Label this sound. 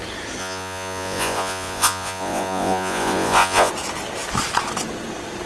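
clicks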